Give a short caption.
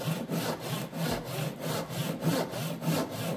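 Tenon saw cutting a small piece of wood held in a bench hook, in steady, even back-and-forth strokes.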